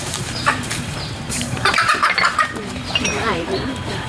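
Live hen clucking: a quick run of about seven loud clucks in the middle, with fainter clucks around it.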